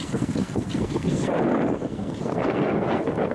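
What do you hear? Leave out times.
Loud wind buffeting the camera microphone, gusting irregularly.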